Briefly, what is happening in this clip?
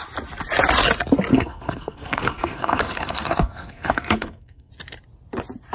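A Hot Wheels short-card blister pack being torn open by hand.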